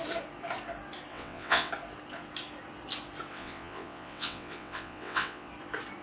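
Plastic spoon clicking and scraping against a porcelain plate as the last of the food is scooped up: irregular sharp clicks, about two a second, the loudest about one and a half seconds in.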